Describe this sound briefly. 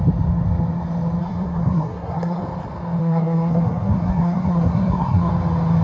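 Claas Jaguar 970 forage harvester running under load while chopping corn for silage, together with the tractor hauling the trailer beside it: a steady droning hum over an uneven low rumble.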